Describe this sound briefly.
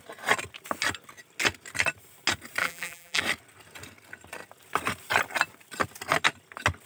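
A wooden-handled hand tool digging into stony soil between rocks.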